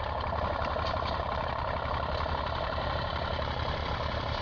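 IMT 539 tractor's three-cylinder diesel engine running steadily with an even, rapid beat while it pulls a harrow across the field.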